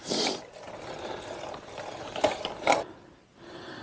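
Gravel bike coasting on a dirt track, with the rear freehub ticking faintly. The sound cuts out completely for a moment about three seconds in.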